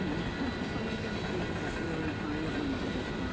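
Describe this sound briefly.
Empty coal train's hopper cars rolling past at a level crossing, a steady loud rumble of steel wheels on the rails.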